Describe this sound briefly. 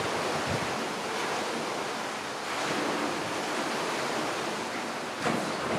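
A steady rushing noise that swells and fades slowly.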